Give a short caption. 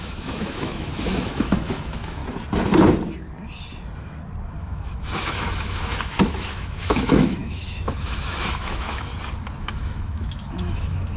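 Clear plastic trash bags rustling and crinkling in scattered bursts as an arm reaches down into a metal dumpster.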